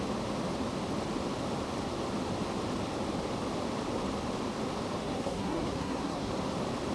Lindrick with Studley Royal and Fountains, UK - The Cascade ...
The Cascade ... Studley Royal Water Gardens ... lavalier mics clipped to sandwich box ... warm sunny afternoon ... distant Canada geese ...
Ripon, UK, 15 September